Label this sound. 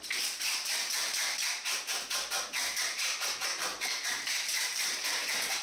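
tapping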